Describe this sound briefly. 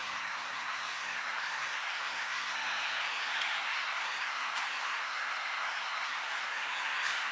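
A steady rushing hiss of wind through trees, swelling and easing.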